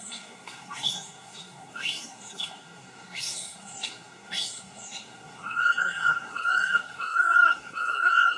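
A young macaque crying out: a run of high calls that sweep sharply up and down about once a second, then four louder, steadier whistle-like coos near the end.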